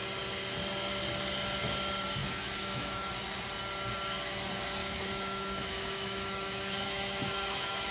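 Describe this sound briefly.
Roomba robot vacuum running on a hardwood floor: a steady motor and brush whine made of several constant tones, with a couple of brief knocks.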